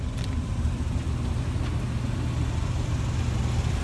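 Steady low hum of a 2005 Chevrolet Avalanche pickup running at idle, heard from inside the cab.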